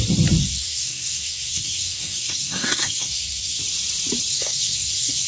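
A sharp click and fabric rustling as a bee suit's zippered veil is pulled open, then near-quiet with a steady faint hiss and a few soft handling sounds while a water bottle is drunk from.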